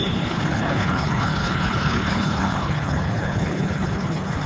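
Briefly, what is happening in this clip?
Steady rumble of road traffic, with a fast, even, high-pitched trill of night insects over it.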